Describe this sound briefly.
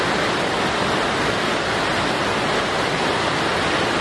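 Steady, unbroken rush of a waterfall's falling water.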